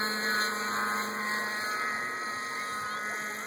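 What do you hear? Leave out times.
Thunder Tiger Raptor 50 nitro RC helicopter flying high overhead: its glow engine and rotor buzz steadily, the pitch wavering slightly.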